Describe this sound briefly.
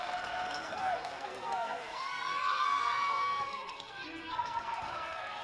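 Live basketball game sound in a gym: a basketball bouncing on the hardwood court amid shouting voices from players and spectators.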